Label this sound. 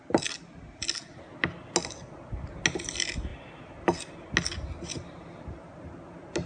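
spoon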